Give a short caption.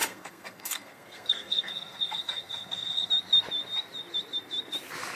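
Small white dog panting rhythmically close up, with clicks of licking and handling.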